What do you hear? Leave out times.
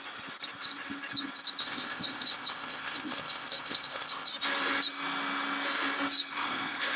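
Makita trim router spindle on a CNC machine running steadily with a low hum while its bit carves and pecks dot holes into a cedar board, giving a rapid run of high ticks and chirps. The footage is sped up, so the cutting sounds come fast and high.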